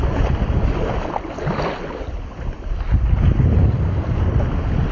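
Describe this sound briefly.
Wind and sea waves.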